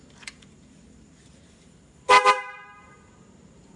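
Motorcycle electric horn giving one short, loud blast about two seconds in, ringing briefly after. It is a test press showing the horn works again, now that the aged wire between the relay and the horn has been rejoined.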